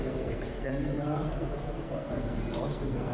Düsseldorf, Grabbeplatz, museum - düsseldorf, grabbeplatz, k20 museum
inside the K20 museum for contemporary art at the front side during a beuys exhibition. johannes stüttgen a buys student and leader of the FIU giving a speech to some guests in front of the work zeige deine wunden
soundmap d - social ambiences, art spaces and topographic field recordings
24 January 2011, 15:04